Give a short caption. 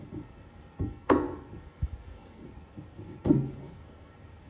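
Hammer knocking a shelf panel of a white flat-pack cabinet into place.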